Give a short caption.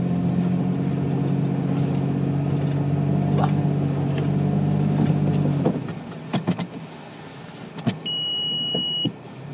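Toyota FJ Cruiser's 4.0-litre V6 engine heard from inside the cabin, pulling through deep snow, its pitch rising and falling several times as the throttle is worked.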